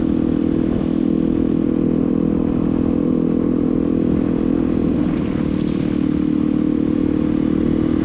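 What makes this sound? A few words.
motorcycle engine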